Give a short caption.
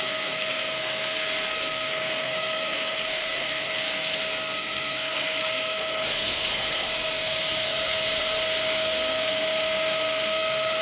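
Extrusion blow molding machine for 4-gallon HDPE bottles running: steady loud machine noise with a constant high whine.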